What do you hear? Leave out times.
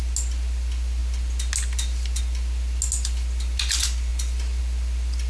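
Scattered clicks of a computer keyboard and mouse, single clicks and short clusters with pauses between, over a steady low electrical hum.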